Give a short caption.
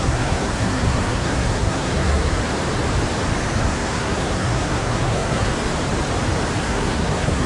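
Flash-flood water rushing steadily, a loud, even roar of noise with no break.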